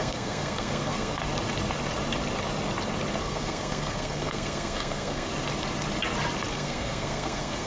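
Flattened green plantain slices (tostones) deep-frying in hot oil in a stainless steel pot, on their second fry after being pressed flat. The oil bubbles steadily with scattered small pops and crackles.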